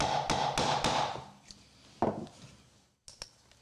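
A 17-degree bevel bench chisel being tapped down across the grain of a pine block: a quick run of light strikes, about four a second, for the first second, then one more single knock a little after two seconds in. The acute bevel is meant to slice the soft fibers instead of crushing them.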